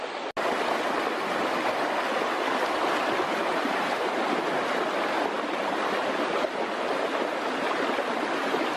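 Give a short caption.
Shallow river water running over stones.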